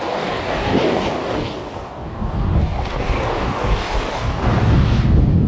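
Small surf waves washing and splashing in the shallows, with wind rumbling on the microphone.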